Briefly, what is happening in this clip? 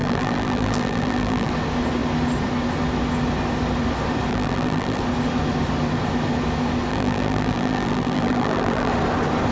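JR Kyushu 817 series electric train heard from inside the front of the car, running at steady speed: constant rumble of wheels on rail with a steady electric motor hum.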